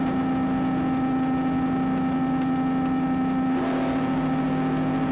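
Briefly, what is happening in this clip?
Drone metal: a loud, heavily distorted, sustained low drone held on one pitch.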